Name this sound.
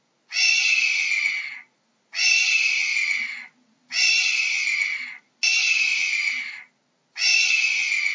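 hawk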